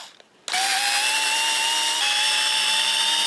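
Cordless electric screwdriver backing screws out of a plastic plug housing. A short run that winds down under half a second in, then after a brief pause a steady motor whine of about three seconds, rising a little in pitch partway through and stopping near the end.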